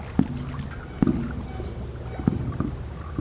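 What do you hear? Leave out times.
Scuba regulators heard underwater as two divers share air: irregular bursts of rumbling exhaled bubbles, with many sharp clicks in between.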